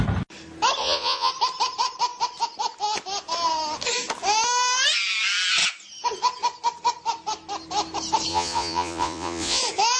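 Baby laughing hard in quick repeated bursts, several a second, with high squeals near the middle. A brief loud noisy burst cuts off about half a second in.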